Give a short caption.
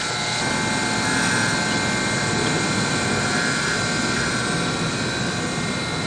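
Chevalier surface grinder running steadily, its wheel spindle and motor giving an even whine with several fixed tones while the table traverses under the wheel for a grinding pass across the bottom of an electromagnetic chuck.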